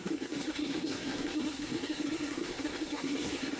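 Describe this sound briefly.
Camp stove burner running with a steady hum.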